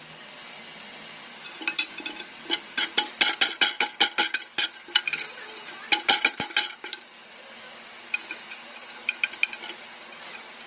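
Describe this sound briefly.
Old Simplex cast-iron screw jack worked by hand with its steel lever bar: quick runs of metallic clicks and clinks from the bar in the jack's head, coming in several short runs with pauses between.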